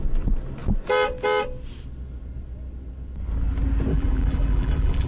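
A vehicle horn toots twice in quick succession about a second in, over the low steady rumble of a vehicle idling.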